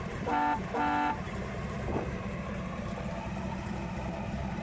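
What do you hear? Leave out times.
1932 Ford three-window coupe hot rod's engine idling.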